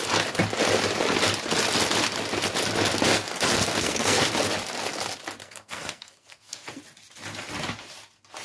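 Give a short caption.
Crinkling and rustling of a paper bubble-lined mailer and plastic wrapping as a plastic-wrapped bundle of magazines is slid out of the envelope.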